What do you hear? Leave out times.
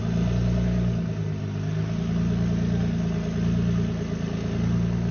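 Nissan GT-R R35's twin-turbo V6 idling steadily.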